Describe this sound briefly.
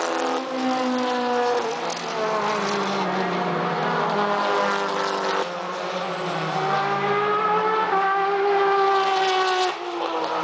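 Several touring car race engines running on the circuit at once, their pitch rising and falling as they accelerate, change gear and slow for the corner.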